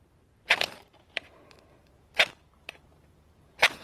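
Ferrocerium rod scraped hard three times, about a second and a half apart, each stroke a short rasping scrape throwing sparks to light tinder.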